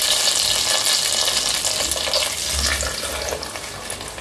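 Hot tempering oil with dried red chillies and panch phoron sizzling on top of a pot of dalia khichuri, the hiss dying down over a few seconds. A spoon stirring the tadka into the khichuri toward the end.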